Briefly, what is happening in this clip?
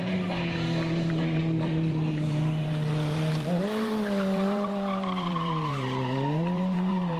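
Motorcycle engine held at high revs during a stunt, with its rear tyre squealing. The pitch climbs, drops and holds.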